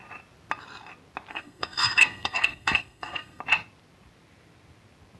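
Metal spoon scraping and clinking against a ceramic plate and bowl as ground spices are pushed from one to the other, with a run of sharp clinks and short scrapes that stops about three and a half seconds in.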